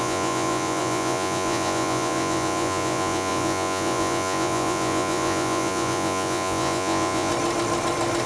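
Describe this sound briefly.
Singer Stylist 7258 computerized sewing machine sewing a serpentine stitch at its default settings, its motor and needle running at a steady speed.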